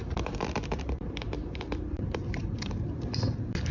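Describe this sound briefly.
Plastic surprise-egg capsules being handled and opened by hand: crinkling and rustling of plastic, with sharp clicks and snaps scattered throughout as the capsule halves are pulled apart.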